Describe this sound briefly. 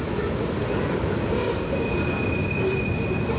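Wheeling & Lake Erie freight train rolling by: a steady rumble of steel wheels on rail with clickety-clack over the joints, and a few short, high wheel squeals.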